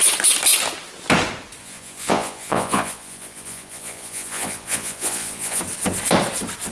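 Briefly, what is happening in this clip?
Bristle brush scrubbing a soapy, wet engine bay, including a ribbed rubber intake hose, with back-and-forth strokes.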